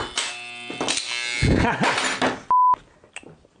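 Homemade mains-powered electromagnet, a coil on a laminated iron core, buzzing loudly as its core vibrates under the alternating current, with crackling bursts. About three quarters of the way in, a short single-pitch bleep cuts in over silence, the kind used to censor a swear word.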